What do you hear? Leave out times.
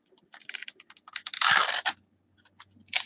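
A pair of batting gloves being pulled apart and handled, giving three short bursts of crackling and rustling.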